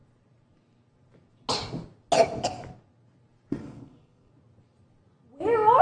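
People in the audience coughing in the dark hall: one cough about two seconds in, a quick run of three just after, and a single one near four seconds. A voice starts up near the end.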